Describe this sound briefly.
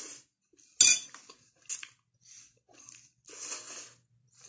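Eating noises: a fork clinking on a glass bowl.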